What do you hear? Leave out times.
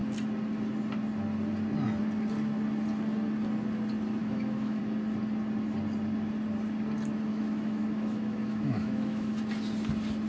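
Steady low hum from room equipment or an appliance, with a few faint taps and clicks as someone eats from a plate with a fork.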